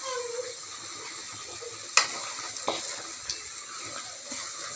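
Diced raw plantain and ivy gourd sizzling in a pan as the last of the water cooks off, stirred with a wooden spatula. The spatula knocks sharply against the pan twice, a little after two seconds and near three seconds in.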